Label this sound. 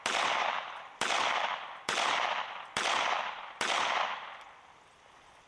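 pistol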